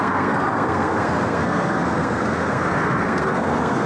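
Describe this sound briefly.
Road traffic going by.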